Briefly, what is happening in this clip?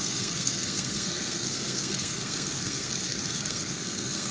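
Prawns sizzling in hot oil in a frying pan over a steady low hum.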